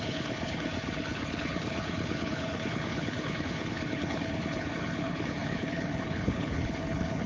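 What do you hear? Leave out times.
Single-cylinder diesel engines of two-wheel walking tractors running steadily, with a fast low rhythm, as they haul trailers through deep mud.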